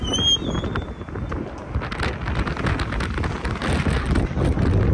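Road noise of a moving car heard from inside, with wind buffeting the microphone in irregular gusts. A brief high squeal sounds about half a second in.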